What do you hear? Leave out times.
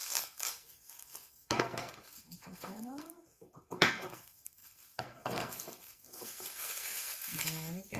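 Plastic transfer tape over adhesive vinyl crinkling as it is handled and smoothed.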